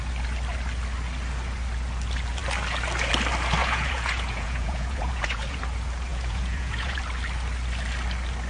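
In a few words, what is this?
ocean waves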